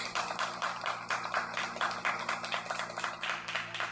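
A few people clapping, fast and uneven, over a steady low hum; the clapping begins suddenly and thins out toward the end.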